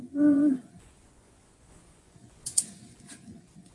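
A woman's short hum in the first second, then quiet broken by two quick computer-mouse clicks a little under three seconds in and a few fainter clicks after.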